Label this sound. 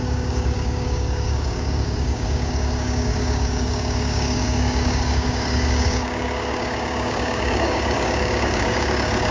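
skid steer engine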